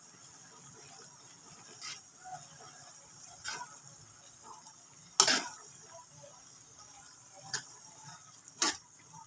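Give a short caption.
A metal spatula is clacking and scraping against an aluminium wok while pancit canton noodles are stir-fried. About a dozen sharp knocks come at uneven intervals over a faint steady hiss.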